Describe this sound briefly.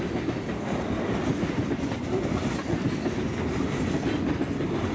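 Freight train cars rolling past at speed: a steady rumble of steel wheels on rail, broken by frequent irregular clicks and clacks.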